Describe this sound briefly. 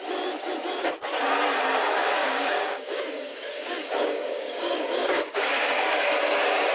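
Cordless drill driving a hole saw through a small wooden block.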